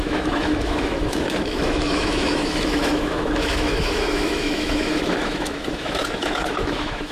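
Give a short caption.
A mountain bike riding a dirt trail: tyre rumble and wind on the microphone, with scattered knocks and rattles from bumps. A steady hum runs under it.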